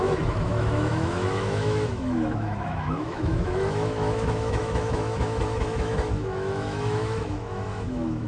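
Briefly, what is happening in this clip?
A turbocharged Chevrolet Silverado drift truck's engine revving up and down hard through slides, with tyres squealing.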